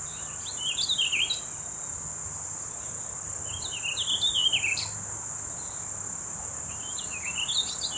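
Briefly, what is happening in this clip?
A steady, high-pitched insect drone runs without a break.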